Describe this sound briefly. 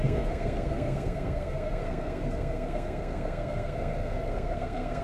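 Ride noise of the ED4M-0280 electric suburban train running at speed, heard from inside the passenger car: a steady rumble of the wheels on the rails with a steady whine over it.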